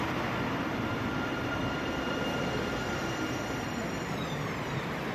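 Electric tram drawing into a station platform and stopping: a steady rumble of wheels on rail with a thin electric whine, which slides down in pitch about three and a half seconds in as the tram comes to rest.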